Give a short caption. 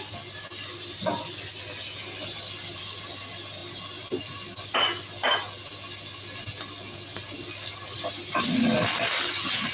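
Red onions sizzling as they fry in oil in a pan, with a utensil clicking and scraping against the pan as they are stirred.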